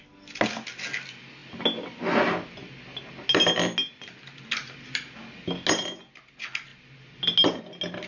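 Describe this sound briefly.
Ice cubes dropped by hand into glass mason jars, a series of irregular clinks and knocks, some with a brief glassy ring.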